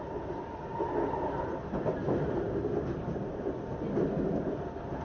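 Singapore MRT train running, heard from inside the carriage: a steady loud rumble of wheels on rail with some clickety-clack, and a thin whine at the start and another near the end.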